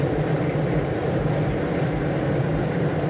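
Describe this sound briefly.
Steady rushing hum of a stove burner heating cooking oil in an aluminium wok. The level stays even throughout, and there is no sizzle yet because the oil is not hot enough for frying.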